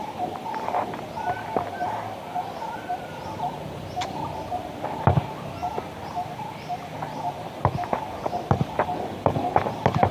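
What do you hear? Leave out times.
Football being kicked and juggled.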